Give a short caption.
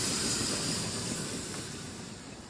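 Narrow-gauge steam locomotive hauling a passenger train past.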